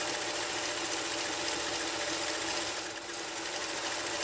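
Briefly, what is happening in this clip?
Sewing machine running for free-hand machine embroidery, stitching steadily in two long runs.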